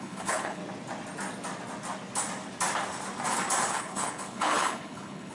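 Wire panels of a Carlson metal dog crate clanking and rattling against each other as the crate is folded flat. A series of sharp metallic clanks, the loudest about three and a half and four and a half seconds in.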